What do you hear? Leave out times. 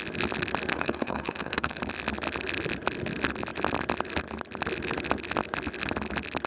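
Steady rattling and road noise from a bicycle rolling over pavement, picked up by a bike-mounted camera: a dense, continuous clatter of small knocks from the bike and the camera mount.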